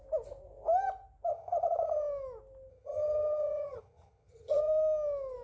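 Female spotted dove (Kelantan-type derkuku) cooing: two short rising notes, then a quavering coo and two long, even coos that dip at their ends.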